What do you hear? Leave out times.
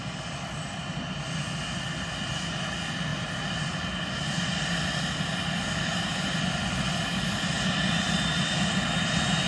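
Airbus H145 helicopter's twin turboshaft engines starting up: a steady turbine whine of several tones over a low rumble, growing steadily louder as the engines and rotor spin up.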